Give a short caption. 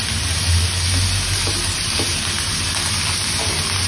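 Chopped onion and green capsicum sizzling steadily in hot oil in a kadai.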